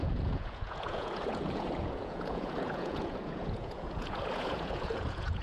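Wind buffeting the microphone with low rumbling gusts near the start and again near the end, over a steady rush and splash of sea water past a kiteboard under way.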